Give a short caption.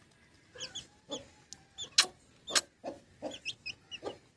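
Young chicks peeping.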